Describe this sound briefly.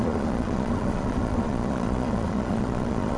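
Steady in-cabin running noise of a Daihatsu Rocky 4WD driving on packed snow: a constant low rumble of engine and tyres.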